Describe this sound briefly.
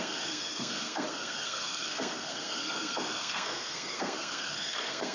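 Several Kyosho Mini-Z box-stock cars racing: their small stock electric motors whine, rising and falling in pitch as they accelerate and brake, over a steady hiss.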